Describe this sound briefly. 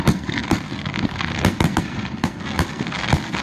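Fireworks display.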